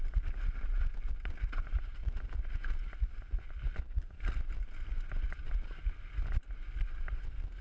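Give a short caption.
Mountain bike rattling and clattering down a rough dirt downhill trail, with wind buffeting the camera microphone.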